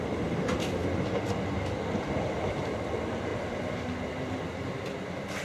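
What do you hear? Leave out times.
Electric multiple unit running past on the near track.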